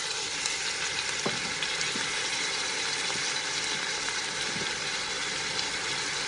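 Steady sizzle of mustard oil frying chopped onions and freshly added washed moong dal in a pressure cooker, with a few faint clicks.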